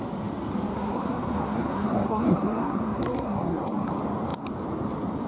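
Steady city traffic rumble, with a few faint clicks about three and a half to four and a half seconds in.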